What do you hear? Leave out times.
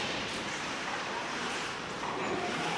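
Steady wash of ice hockey game noise in an echoing rink: skates on ice and indistinct voices from players and the bench.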